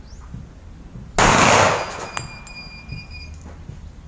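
A single shot from a Rock Island Armory 1911 pistol about one and a half seconds in: one sharp crack with a short echo. About a second later comes a faint metallic ringing that lasts about a second.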